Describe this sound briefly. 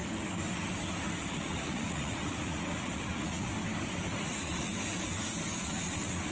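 Gravity-feed compressed-air spray gun hissing steadily as clear coat is sprayed onto a car body, over a constant low rumble.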